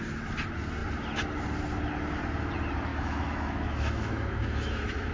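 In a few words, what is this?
traffic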